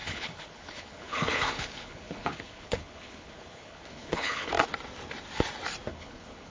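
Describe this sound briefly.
A kitten playing in and around a fabric cat cave on a hardwood floor: scattered light taps and knocks.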